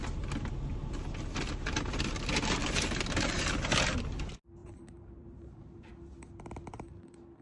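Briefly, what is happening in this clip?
A car's road and engine noise with many light clicks and rattles.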